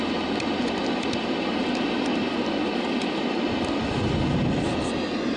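Steady hissing noise with faint scattered ticks, and a short low rumble about four seconds in.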